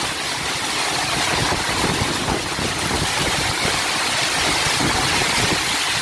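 Storm wind and heavy rain of a tornado, a steady loud rushing drone, with gusts buffeting the phone's microphone in irregular low rumbles.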